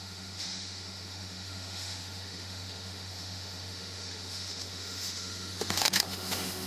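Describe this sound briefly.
2004 Chevrolet Avalanche's V8 engine idling with a steady low hum, heard from inside the cab, with occasional clicks and knocks.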